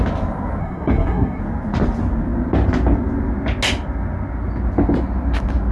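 Irregular light knocks and clicks, the loudest about three and a half seconds in, over a low steady rumble: the footsteps and handling noise of someone walking through the room with a handheld camera.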